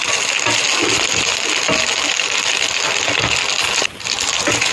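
Marinated chicken pieces frying in oil on a tawa: a steady sizzle with scattered pops and crackles, briefly dropping out about four seconds in.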